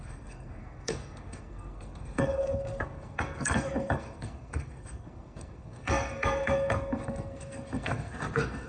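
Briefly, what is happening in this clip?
Coping saw cutting through timber to remove the waste from a dovetail socket.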